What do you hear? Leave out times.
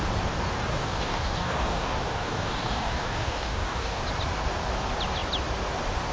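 Outdoor ambience: a low background rumble.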